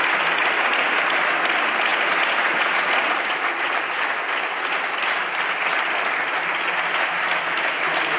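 Deputies in a parliamentary chamber applauding: steady, dense clapping from many hands at the close of a speech.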